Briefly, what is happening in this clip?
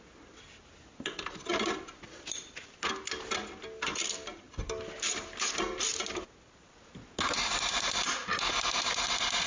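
Hand tools working on a car's front suspension: scattered metallic clicks and knocks of wrenches, bolts and parts being handled.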